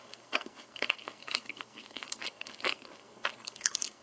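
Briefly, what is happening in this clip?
Close-miked eating of a flaky, cream-filled tiramisu pie: crisp pastry layers crackle and crunch between the teeth, with denser runs of crunching at each new bite and softer chewing in between.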